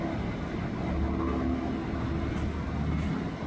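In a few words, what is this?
engine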